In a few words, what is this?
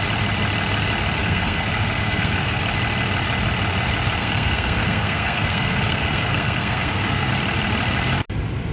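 vehicle engine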